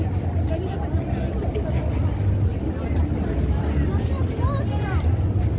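Busy city street ambience: a steady low rumble of traffic, with indistinct voices of passers-by talking.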